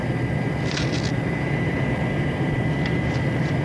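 Steady aircraft engine drone heard inside the cockpit, with brief crisp paper rustles about a second in and again around three seconds as a sealed envelope of orders is opened and the papers unfolded.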